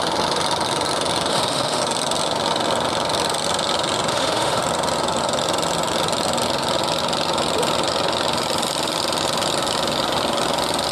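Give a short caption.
Engine of a wooden fishing boat running steadily, under a steady hiss.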